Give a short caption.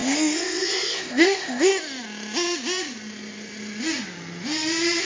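Small nitro glow engine of the Mutilator RC car revving up and down again and again as it is driven.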